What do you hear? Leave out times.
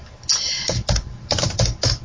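Computer keyboard being typed on, an irregular run of about a dozen keystrokes, as a password is entered into a login form.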